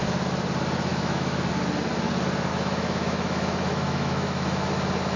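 Riding lawn mower's engine running steadily as the mower drives off the lift, an even hum with a slight fast flutter.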